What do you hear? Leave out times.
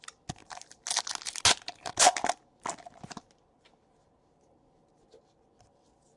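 Foil wrapper of a Donruss baseball card pack being torn open and crinkled.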